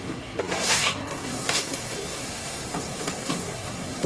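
Chopped garlic scraped off a plastic cutting board with a knife into a frying pan of hot olive oil, then sizzling steadily, with a few short clicks of the knife and pan.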